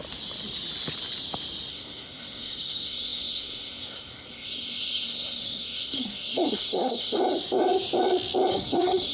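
Howler monkey calling from the forest canopy: a rhythmic series of barking grunts, about two or three a second, beginning about two-thirds of the way through. Under it runs a high insect buzz that swells and fades every couple of seconds.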